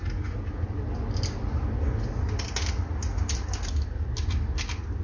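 Small sharp clicks and ticks of a precision Torx screwdriver working the tiny screws of a plastic door control module, with the plastic housing knocking in the hands, over a low steady hum.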